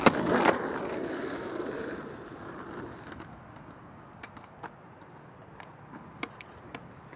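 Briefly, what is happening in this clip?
Skateboard wheels rolling up.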